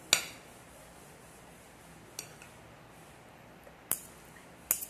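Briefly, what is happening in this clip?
Metal chopsticks clinking against a ceramic plate while picking up food: about eight sharp, irregular clicks.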